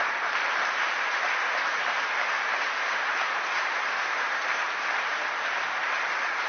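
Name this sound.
applause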